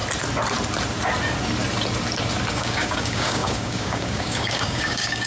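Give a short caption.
A dog eating raw meat off a ceramic plate, heard close up: wet chewing, licking and smacking, with a rapid run of small clicks as its teeth and tongue knock against the plate.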